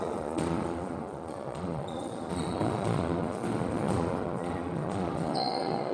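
Volleyball hall between rallies: players' voices and calls echoing in the large hall, a ball bouncing on the wooden court, and a few short high-pitched squeaks near the end.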